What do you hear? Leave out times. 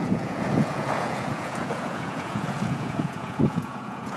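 Ford F-150 pickup truck driving across loose desert sand toward the microphone.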